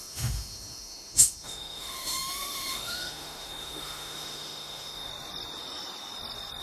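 Crickets chirping in one steady high trill against the quiet of a night. A soft thump comes about half a second in, and a sharp click, the loudest sound, a second later, before the trill sets in.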